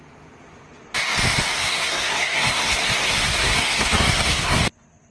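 Electric hammer drill boring into a plastered wall, drilling a hole for the split AC indoor unit's mounting plate. It starts abruptly about half a second in, runs loud and steady with a fast hammering pulse for nearly four seconds, then stops suddenly.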